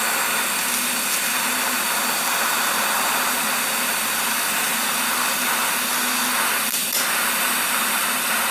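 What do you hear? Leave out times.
TIG welder arc hissing steadily on aluminium with the machine left in DC mode instead of AC, the cause of poor welds.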